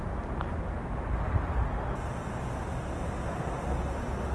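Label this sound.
truck engine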